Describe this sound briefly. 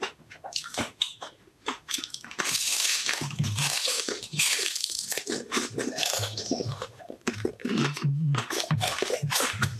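Close-miked crunching and chewing of crispy deep-fried pork intestine (chicharon bulaklak), a dense run of crackling bites throughout.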